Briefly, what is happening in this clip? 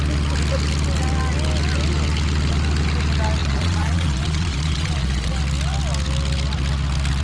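North American Harvard's Pratt & Whitney R-1340 Wasp radial engine running at low power with the propeller turning, as the aircraft taxis.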